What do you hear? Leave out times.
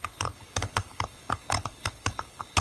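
Seal-carving knife cutting and chipping into the face of a stone seal.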